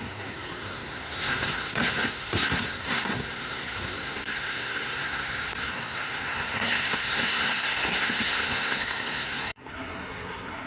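Boneless chicken in masala gravy sizzling in a steel pot, with a few clicks and scrapes of a spoon against the pot in the first few seconds. The frying hiss grows louder for a few seconds, then cuts off suddenly to faint room tone near the end.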